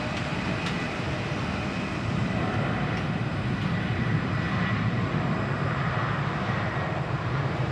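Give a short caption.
Boeing 737 airliner jet engines running at taxi power: a steady rumble with a high whine over it.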